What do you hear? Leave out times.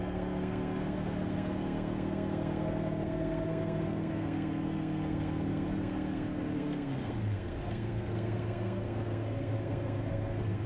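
Goggomobil's small two-stroke twin engine running under way, heard from inside the car. The engine note climbs slowly for most of the time.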